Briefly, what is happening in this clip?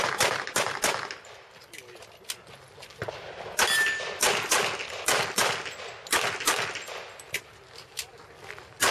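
Semi-automatic pistol fired in quick strings of shots, in several groups separated by short pauses, with steel plate targets clanging when hit.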